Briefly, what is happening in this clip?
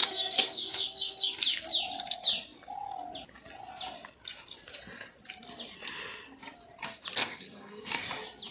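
Birds calling.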